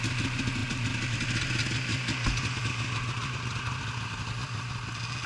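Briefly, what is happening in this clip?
Snowmobile engines running.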